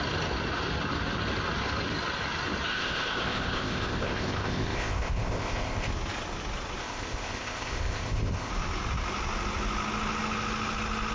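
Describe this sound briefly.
Heavy tractor-unit truck hauling a wind turbine blade, its diesel engine running steadily under load.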